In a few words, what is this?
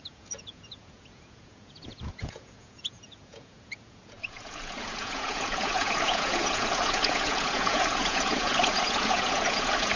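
rushing water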